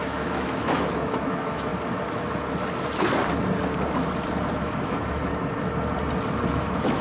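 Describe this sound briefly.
Boat's engine running steadily under wind noise on the microphone.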